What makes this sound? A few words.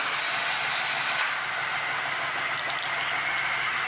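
motorcycle engine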